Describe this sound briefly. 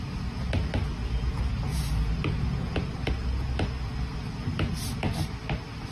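Apple Pencil tip tapping and clicking on an iPad's glass screen during handwriting.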